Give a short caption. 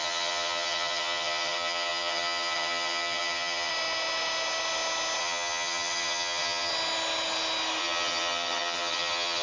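Router spindle on a CNC lathe running with a steady high whine while its bit cuts slots into a wooden workpiece.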